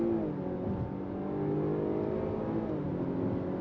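Chevrolet Blazer's 3.6-litre V6 heard from inside the cabin, accelerating under throttle. Its pitch climbs, drops about half a second in as the 9-speed automatic shifts up, then climbs again.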